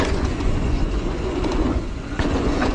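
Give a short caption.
Giant Trance 3 mountain bike descending a dirt trail, heard from a GoPro on the bike: a steady rush of wind on the microphone mixed with tyre noise on dirt and the bike rattling over bumps.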